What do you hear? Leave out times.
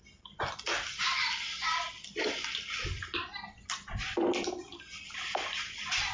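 A person chewing a mouthful of baked beans close to the microphone, with wet smacking and short clicks throughout.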